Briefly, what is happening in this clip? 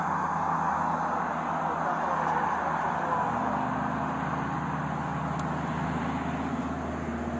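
Road traffic going by: a steady rush of tyre noise.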